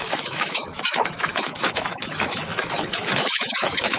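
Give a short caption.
Busy market-street ambience fading in: a dense, irregular clatter of knocks and taps, with clip-clop among them.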